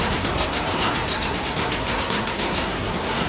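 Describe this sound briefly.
Felt-tip marker scratching on paper in rapid short strokes as a drawing is coloured in, faint and continuous with brief pauses.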